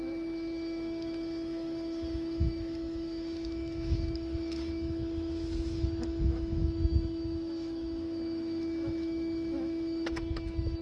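Bee vacuum's motor running with a steady hum, with low uneven rumbles through the middle and a few sharp clicks near the end.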